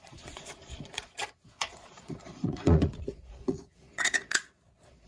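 Handling noise of a camera and metal lens adapters: light rubbing and small clicks, with one louder knock about two and a half seconds in and a few sharp clicks near the end.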